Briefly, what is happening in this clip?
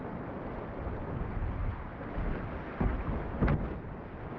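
Whitewater rapids rushing steadily around a kayak, with wind noise on the microphone.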